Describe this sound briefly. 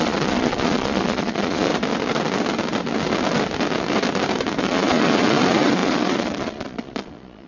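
Aerial fireworks barrage.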